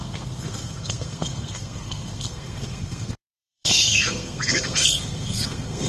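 Long-tailed macaque giving a run of loud, high, shrill calls that start suddenly about three and a half seconds in, after a brief break in the sound. Before them there is only a low, steady hum.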